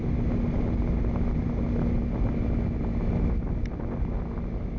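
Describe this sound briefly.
Steady wind rush on a helmet-mounted camera over the even drone of a Kawasaki Ninja 250's parallel-twin engine, cruising at a constant speed.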